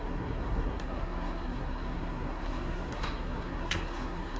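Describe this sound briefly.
Portable gas stove burning with a steady hiss while water heats for coffee, with a few small clicks and ticks scattered through it.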